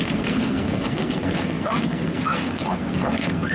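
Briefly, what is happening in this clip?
17-day-old puppies squeaking and whimpering while they nurse.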